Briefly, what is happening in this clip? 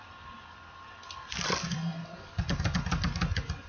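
Computer keyboard typing in quick runs of keystrokes.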